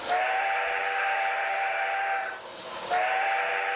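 Train whistle sounding long blasts of several notes at once, with a breathy hiss. The second blast starts about three seconds in.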